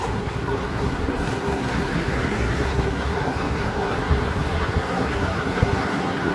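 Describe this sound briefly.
Vehicle engine and road traffic, heard from a vehicle moving through city traffic.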